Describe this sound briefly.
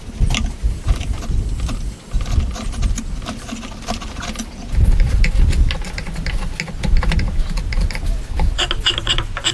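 Chisel paring wood inside a mortise by hand: rapid crisp scraping and crackling of wood fibres being sliced.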